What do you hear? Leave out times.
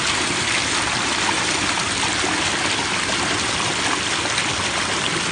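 Water of a pondless garden waterfall spilling from under a flat capstone over stacked rocks and running through a pebble-lined stream: a steady splashing rush.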